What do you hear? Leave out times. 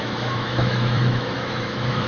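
A vehicle engine running steadily.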